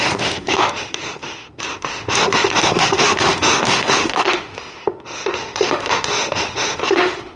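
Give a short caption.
Kitchen knife sawing through a thin plastic soft-drink bottle: crackling, scraping strokes of the blade in the plastic, in four spells with short pauses between.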